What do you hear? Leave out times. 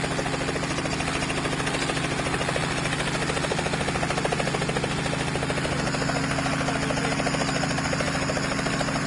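Small two-bladed helicopter running close by, a steady rotor and engine hum.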